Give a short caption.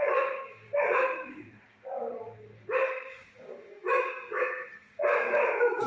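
Dogs in a shelter kennel barking repeatedly, about a dozen short barks in quick succession.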